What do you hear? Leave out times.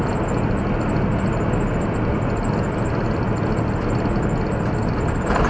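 Steady drone of a semi-truck's engine and road noise inside the cab at highway speed.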